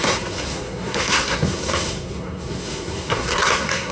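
A paper gift bag rustling and crinkling as a hand rummages inside it and pulls at its contents, in irregular short crackles with a sharp crinkle about a quarter-second in and another few near the end.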